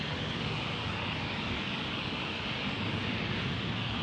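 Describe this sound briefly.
Steady freeway traffic noise from cars and trucks on an elevated highway, a continuous hiss of tyres that swells and eases.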